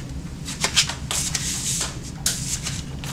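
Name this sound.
keyboard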